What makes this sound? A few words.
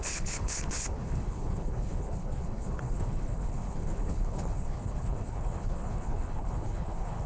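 spray paint can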